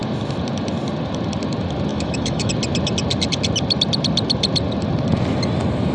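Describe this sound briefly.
Steady noise of breaking sea surf.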